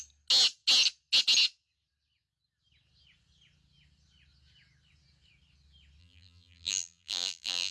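Caged black francolin calling twice, each call a quick run of four or five loud, harsh, grating notes. Faint small-bird chirps sound in the gap between the two calls.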